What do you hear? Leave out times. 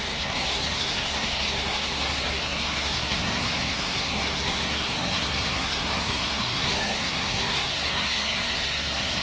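Band sawmill running steadily as its blade rips Wadang wood beams: an even hiss of cutting over a low steady hum.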